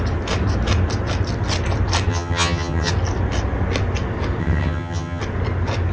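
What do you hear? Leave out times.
Close-up mouth sounds of a person biting and chewing crisp raw cucumber sticks: an irregular stream of wet crunches and clicks.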